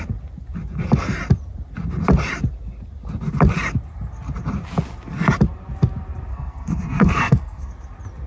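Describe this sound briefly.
Kitchen knife slicing a tomato on a wooden cutting board.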